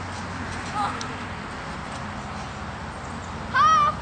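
Steady outdoor background with faint high chirps, a brief pitched vocal sound about a second in, and a loud, high-pitched wavering cry or yelp near the end.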